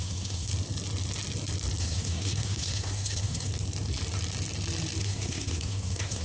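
Batter frying in a hot appe pan on a gas stove: a steady sizzling hiss with fine crackles, over a steady low hum.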